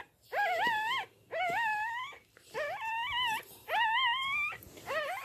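Miniature pinscher whining: about six short, high cries in a row, each rising and then wavering, with brief pauses between them.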